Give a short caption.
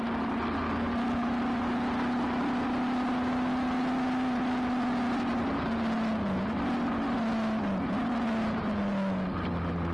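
Peugeot 306 race car's engine under hard driving.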